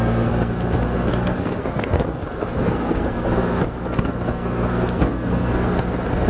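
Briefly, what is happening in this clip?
Sports car driving at road speed.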